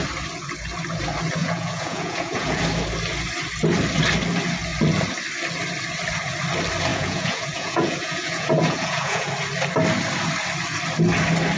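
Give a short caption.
A spatula stirring catfish pieces in simmering broth in a nonstick pot, with scattered sharp knocks of the spatula against the pot and a steady hiss of bubbling liquid.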